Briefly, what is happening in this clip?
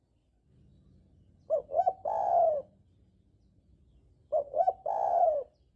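Spotted dove (tekukur) cooing.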